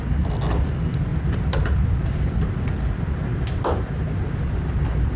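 Scattered light clicks and knocks of plastic parts being worked loose on a split-type aircon indoor unit, over a steady low rumble.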